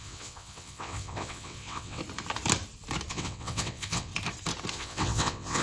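Paper sachet of powdered whipped-cream mix crinkling and rustling as it is shaken and squeezed to empty the powder into a glass bowl, in irregular crackles starting about a second in.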